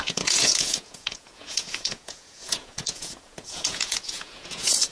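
Origami paper rustling and crackling as a narrow strip is folded in half lengthwise and the crease pressed flat with the fingers, in short scattered crackles.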